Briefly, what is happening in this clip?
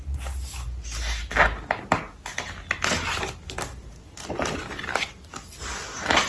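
Pages of a K-pop album's photobook being handled and turned: soft paper rustles and light taps of the book against a table, scattered throughout.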